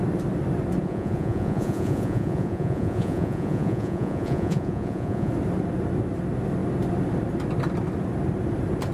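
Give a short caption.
Steady cabin drone of a Boeing 787-10 airliner in flight: engine and airflow noise heard from a window seat, with a few faint clicks scattered through it.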